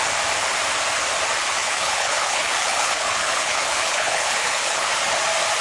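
Giant log band sawmill running with a steady, even noise.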